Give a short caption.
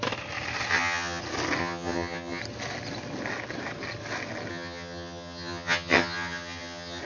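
Skateboard wheels rolling on asphalt, with several sharp clacks of the board on the ground.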